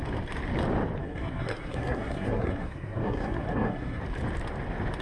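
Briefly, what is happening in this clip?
A Commencal Supreme DH downhill mountain bike rattling and clattering as it runs over a rocky gravel trail, with many small knocks from the tyres and bike hitting stones. Wind noise on the microphone runs throughout.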